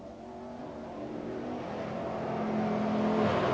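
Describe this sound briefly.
Off-road racing truck engines running hard on the track, rising and falling as the trucks race.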